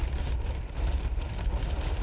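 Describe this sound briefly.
Piaggio MP3 500 three-wheeled scooter riding at road speed: a steady, loud low rumble of wind and engine noise with a hiss above it.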